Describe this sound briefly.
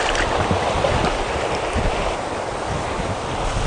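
Steady rush of water over a shallow trout-stream riffle.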